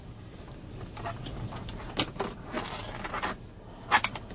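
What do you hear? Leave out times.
A phone being handled close to its microphone: a few sharp clicks and a short rubbing scrape from fingers on the case, over a low steady rumble inside a car.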